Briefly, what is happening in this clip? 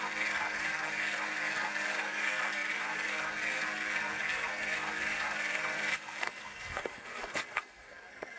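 An engine running steadily, a loud drone of several steady tones with a fast regular pulse.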